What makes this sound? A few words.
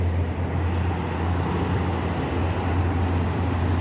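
road traffic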